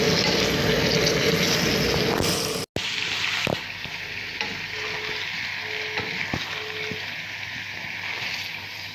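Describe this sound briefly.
Turmeric-coated shrimp frying in hot oil with onions, garlic and chili.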